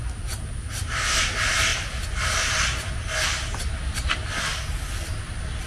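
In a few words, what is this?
knife peeling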